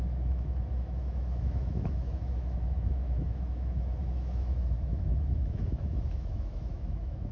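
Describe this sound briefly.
Wind buffeting the microphone over the steady low drone of a fishing boat running at speed.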